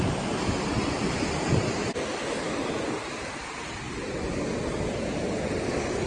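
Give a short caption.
Ocean surf washing on the shore, with wind buffeting the microphone.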